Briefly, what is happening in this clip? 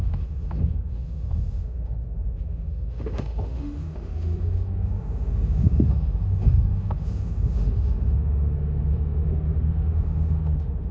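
2011 Chevrolet Traverse's 3.6-litre V6 heard from inside the cabin as the SUV pulls away and accelerates, its low hum stepping down in pitch several times as the automatic transmission upshifts normally. The motor runs without knocks or ticks. A few brief thumps come through.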